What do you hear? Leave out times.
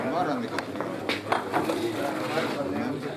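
Men's voices talking over one another in a gathering.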